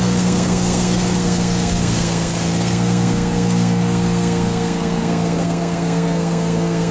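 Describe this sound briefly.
A boat motor running steadily at one constant pitch.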